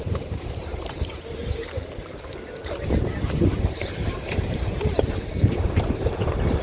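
Wind buffeting a smartphone's microphone while the holder walks, an uneven low rumble, with scattered short scuffs of footsteps on pavement.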